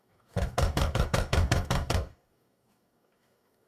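Rapid, heavy knocking on a door: about a dozen quick knocks in a run lasting a little under two seconds, starting about half a second in. Someone is at the door.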